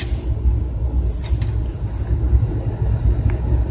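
Low, steady background rumble of room noise with a few faint clicks; no distinct sound event.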